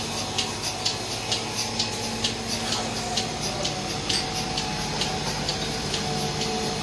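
Dairy milking machine running: pulsators ticking evenly, about three clicks a second, over a steady motor hum.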